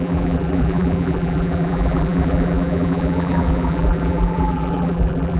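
Loud, steady rush of water pouring out beneath a dam's sluice gate, mixed with wind on the microphone. A faint thin whistle-like tone holds for about two seconds in the middle.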